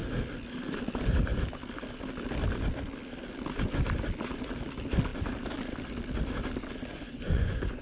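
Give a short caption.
Giant Trance mountain bike ridden along a dirt trail: knobby tyres rolling, chain and frame rattling.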